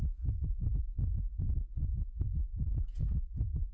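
A loud, deep bass pulse in a fast, even rhythm, several thuds a second: an edited-in dramatic beat of the heartbeat kind, laid under the scene.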